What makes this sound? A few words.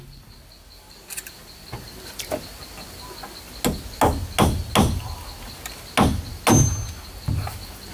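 chopping wood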